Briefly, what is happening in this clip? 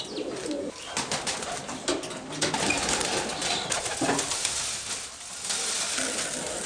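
Pigeons cooing over and over in an enclosed coop, with scattered clicks of movement.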